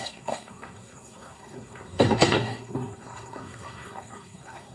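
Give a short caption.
A wooden spatula stirring thick coconut-milk rendang in a non-stick frying pan. Scattered clicks and scrapes of the spatula against the pan and a plate.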